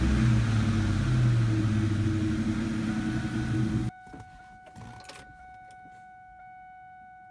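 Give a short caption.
A 2002 Ford Mustang GT's 4.6-litre V8 runs just after starting, revved briefly a couple of times.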